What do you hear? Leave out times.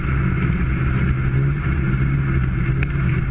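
1995 Polaris Indy 500 snowmobile's two-stroke twin engine running under way, its pitch rising and falling again and again as the throttle is worked.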